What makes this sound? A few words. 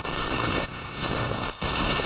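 sandpaper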